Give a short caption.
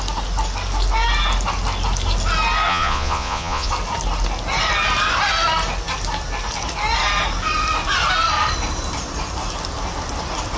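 Chickens clucking, with a rooster crowing.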